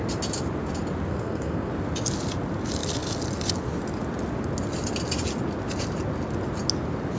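Wood fire crackling in a small twig-burning camp stove, with scattered irregular pops and snaps over a steady hiss.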